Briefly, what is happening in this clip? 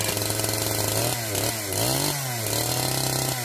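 Chainsaw running at high revs, its pitch dropping and picking back up several times.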